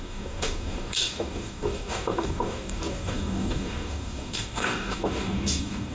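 Eating by hand from a banana leaf: fingers mixing rice on the leaf and chewing, heard as scattered soft clicks, crinkles and wet mouth sounds, with one sharper click about half a second in.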